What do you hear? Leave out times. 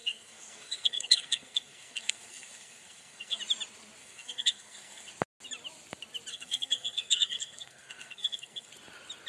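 A flock of small birds chirping and peeping: many short, high calls overlapping in bursts.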